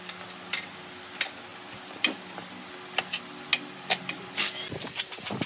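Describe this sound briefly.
Workshop clatter: irregular sharp clicks and knocks of hand tools and metal parts being handled.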